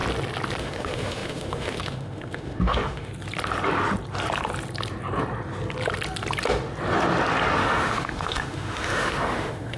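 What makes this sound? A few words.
sand pouring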